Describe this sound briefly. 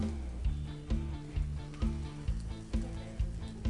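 Wide rice noodles with pork being stir-fried in a hot pan for pad see ew, sizzling steadily.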